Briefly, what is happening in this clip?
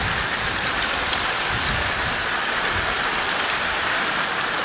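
Steady outdoor hiss, even throughout, with a few faint ticks scattered through it.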